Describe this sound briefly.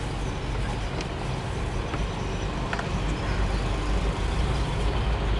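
Steady street traffic noise: a continuous low rumble of passing road vehicles, with a few short faint clicks on top.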